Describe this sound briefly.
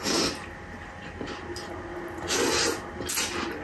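Close-up eating sounds from food eaten by hand.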